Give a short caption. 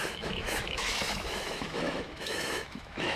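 Mountain bike riding through a fast-flowing muddy creek crossing and wet trail: a steady rush of tyre, water and trail noise with irregular short bursts of splashing and rattling.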